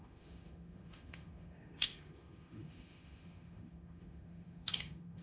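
A few short, shrill chirps from caged parrots: a loud single chirp a little over one and a half seconds in and a quick couple near the end, over a steady low hum.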